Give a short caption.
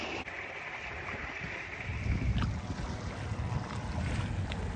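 Wind buffeting the microphone over the rush and splash of water along a Hobie 16 catamaran's hulls under sail.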